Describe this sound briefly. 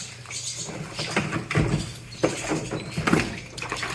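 Icelandic Sheepdog puppies' paws splashing and pattering in the shallow water of a plastic kiddie pool, with scattered high squeaks from the puppies.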